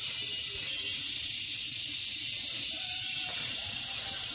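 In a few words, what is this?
hiss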